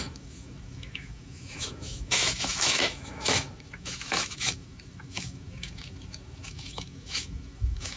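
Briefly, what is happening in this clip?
Plastic packaging and bubble wrap crinkling and rustling as it is handled.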